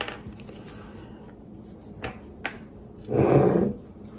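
Handling sounds of a glass whiskey bottle being turned and laid flat on paper-covered craft table: a few light clicks, then a louder rub lasting just under a second about three and a half seconds in.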